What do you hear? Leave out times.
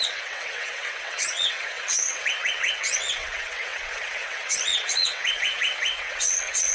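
A chorus of songbirds chirping.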